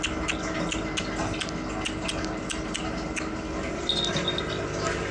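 Rapid, evenly spaced clicking, about four clicks a second, that stops about three seconds in. A short high tone follows a little later.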